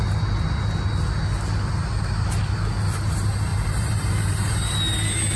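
Crickets chirping steadily over a low steady hum. Near the end a faint rising whine comes in: the electric motor of the radio-controlled Corsair model plane as it flies closer.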